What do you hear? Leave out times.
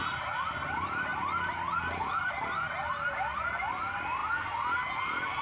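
Emergency vehicle sirens from fire brigade vehicles.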